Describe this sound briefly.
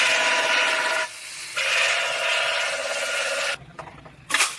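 Air tools working sheet-metal car body panels.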